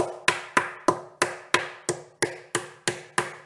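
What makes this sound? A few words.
meat tenderizer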